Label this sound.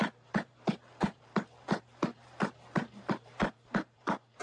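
patting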